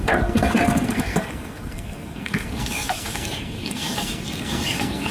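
Long metal ladle stirring curry in a large aluminium cooking pot, scraping and clinking against the pot's side and bottom, with several sharp clinks spread through the stirring.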